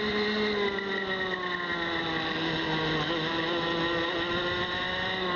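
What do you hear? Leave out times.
125cc TAG two-stroke kart engine at racing speed, heard on board.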